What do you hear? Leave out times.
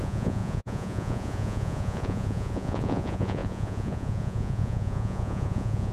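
A stern trawler's engine running with a steady low hum under wind buffeting the microphone and the rush of heavy seas.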